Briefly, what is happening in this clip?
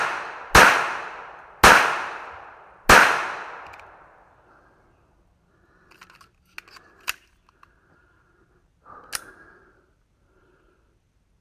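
.22 semi-automatic pistol firing single shots. Two shots come first.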